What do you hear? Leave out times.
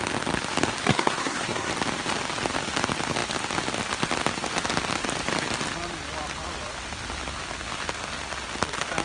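Steady rain falling on a paved path and on an open umbrella held overhead, a dense patter of drops.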